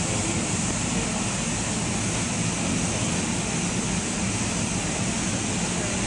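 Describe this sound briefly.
Steady rushing ambient noise of a large indoor arena, even throughout with no distinct events.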